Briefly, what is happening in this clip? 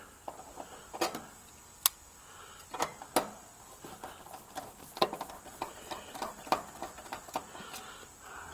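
Scattered clicks and light metal taps as perforated metal plumbing strap is bent and handled around an air conditioner's run capacitor.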